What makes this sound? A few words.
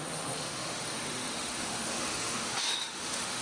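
steel pins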